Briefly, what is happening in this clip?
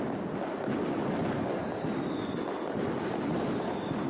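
Festival pyrotechnics at Las Fallas.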